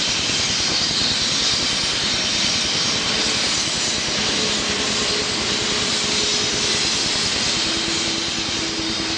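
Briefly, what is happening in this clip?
Diesel freight locomotives on eastbound BNSF trains working upgrade, a steady heavy roar of engines mixed with wheel and rail noise.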